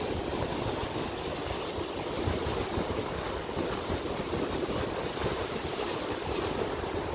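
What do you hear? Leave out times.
Ocean surf breaking and washing up over rocks, with wind buffeting the microphone.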